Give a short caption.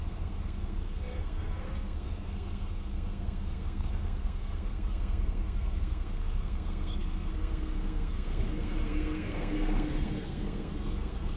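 BharatBenz 4023 truck's diesel engine running steadily as heard inside the cab, a continuous low rumble while the truck moves slowly through traffic.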